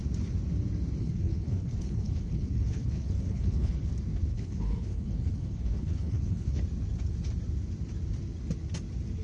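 Airliner cabin rumble during the landing roll-out, with the ground spoilers deployed, heard from a window seat. It is a loud, steady low rumble that eases slightly as the aircraft slows, with a few faint rattles.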